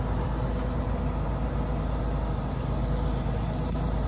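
Mobile crane's diesel engine running steadily while it holds a manufactured home section aloft, a continuous low rumble.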